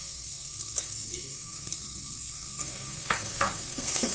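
Onions with crushed ginger and garlic sizzling in oil in an unglazed clay pot (manchatti), stirred with a wooden spatula that scrapes and knocks against the pot. The stirring strokes get louder near the end.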